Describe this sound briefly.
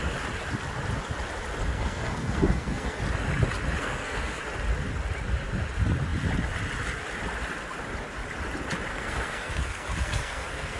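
Sea surf washing against a rocky shoreline, with gusty wind rumbling on the microphone.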